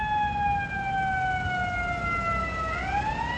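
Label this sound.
siren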